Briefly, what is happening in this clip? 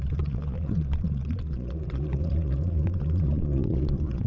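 Water sloshing and moving around a camera, heard mostly underwater as a muffled low rumble with scattered clicks and bubbling.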